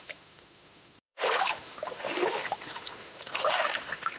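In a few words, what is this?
water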